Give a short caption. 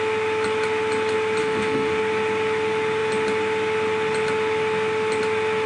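Steady electrical hum from the recording chain: a constant mid-pitched whine with a fainter higher overtone over an even hiss, with a few faint ticks scattered through it.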